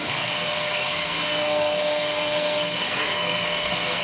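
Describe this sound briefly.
Three-axis CNC router's air-cooled spindle running at high speed while its bit engraves lettering into a wooden board: a steady high whine with cutting hiss, and short humming tones that come and go as the head moves between strokes.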